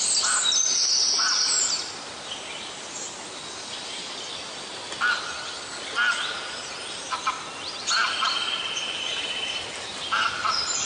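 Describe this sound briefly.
White storks bill-clattering.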